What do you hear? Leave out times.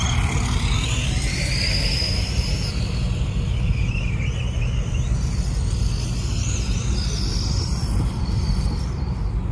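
Steady low rumble of wind on the microphone, with the faint, wavering whine of a small radio-controlled toy truck's motor rising and falling in pitch as it drives.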